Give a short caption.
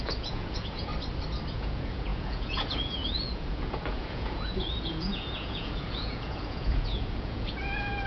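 Cats meowing again and again, faint, with short rising and falling calls scattered throughout.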